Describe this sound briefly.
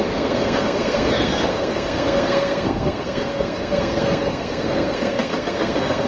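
Freight train of crude-oil tank cars rolling past on the rails: steady wheel rumble and clickety-clack over the rail joints, with a steady whine and faint high squeals from the wheels.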